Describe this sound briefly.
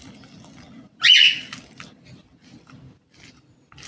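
Mostly quiet, with a few brief sounds of a plastic scraper spreading stiff pastry cream over a sponge cake layer.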